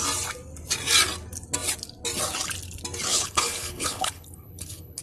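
Metal spatula stirring chicken pieces in watery curry in an iron kadai, scraping the pan in irregular strokes that ease off near the end.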